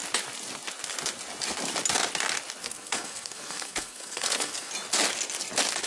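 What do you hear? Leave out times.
Ice axe picks and crampon points striking the ice of a frozen waterfall.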